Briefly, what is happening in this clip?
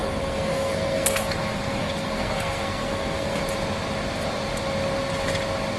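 Steady background hum with one constant mid-pitched tone over a low rumble, broken only by a few faint, scattered clicks.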